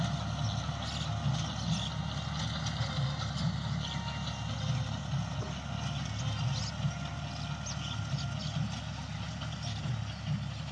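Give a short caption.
Massey Ferguson 240 tractor's three-cylinder diesel engine running steadily as it pulls a tillage implement through the soil, with scattered bird calls over it.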